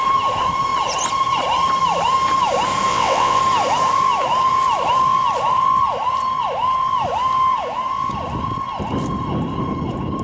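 Fire engine's siren sounding while it responds. The tone dips down in pitch and snaps back up, about twice a second. About seven and a half seconds in it switches to a steady held tone, and a lower rumble rises beneath it.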